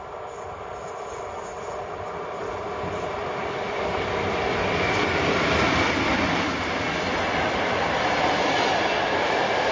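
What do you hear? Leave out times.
EP08 electric locomotive and its passenger coaches passing at speed.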